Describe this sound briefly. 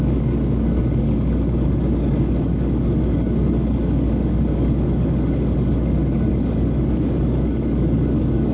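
Steady cabin noise of a Boeing 737-800 descending on approach, heard from a window seat beside the wing: the CFM56-7B jet engines and rushing airflow make an even, low-pitched drone with a faint steady hum in it.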